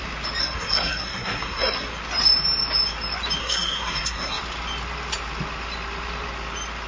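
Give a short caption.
Caterpillar 320B hydraulic excavator's diesel engine running steadily under working load as the machine swings and digs in dirt.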